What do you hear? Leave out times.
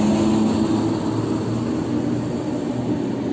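EU07 electric locomotive hauling a passenger train past the platform.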